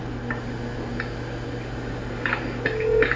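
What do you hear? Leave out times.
Telephone ringback heard over the phone line as a call is placed.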